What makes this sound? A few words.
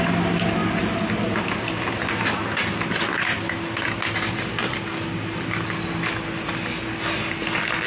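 engine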